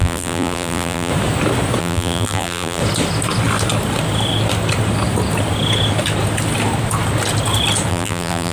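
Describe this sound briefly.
Close-up eating sounds of people chewing and biting food: many small irregular smacks, clicks and soft crunches.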